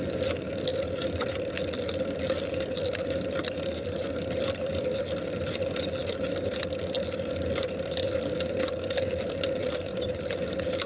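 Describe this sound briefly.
Steady wind and road noise picked up by a camera mounted on a bicycle climbing at low speed, with a few faint ticks from bumps.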